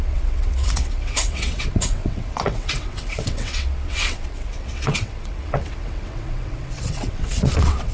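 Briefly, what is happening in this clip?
Opening pick and thin metal pry tool clicking and scraping along the edge of an HTC U Play's glued back cover as it is pried away from the frame.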